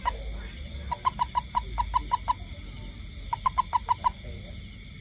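A hand-held toad chirping in quick bouts of short, clear chirps, about six a second, three bursts with pauses between. These are the release calls a toad gives when it is gripped around the body.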